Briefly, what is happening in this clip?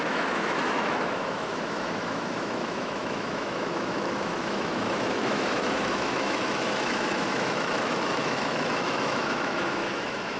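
Road traffic passing on a city street.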